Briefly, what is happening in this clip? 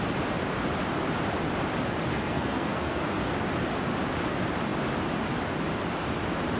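Fast mountain river rushing through white-water rapids over boulders: a steady, loud rush of water.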